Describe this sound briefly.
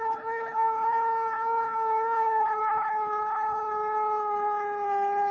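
Air-raid siren sounding one long steady wail.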